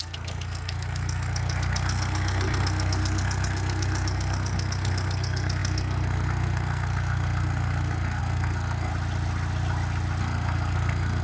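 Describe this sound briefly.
Mitsubishi 1.8 GDI 4G93 inline-four engine idling, with a regular sharp ticking.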